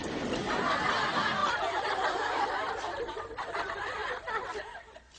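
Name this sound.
audience laughter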